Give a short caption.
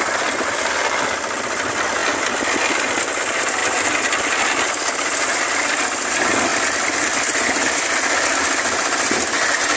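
Portable concrete mixer running steadily, its small engine driving the drum as it turns a batch of cement and gravel.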